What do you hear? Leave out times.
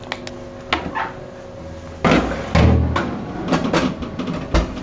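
A few light clicks and taps.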